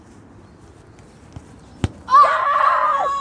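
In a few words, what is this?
child yell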